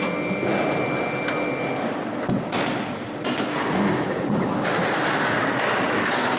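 Handheld pneumatic tool on an overhead air hose fastening a cardboard shipping box. It gives sharp clicks, mostly in close pairs, over steady factory hall noise, with a rushing, scraping stretch in between. A faint steady whine stops about two seconds in.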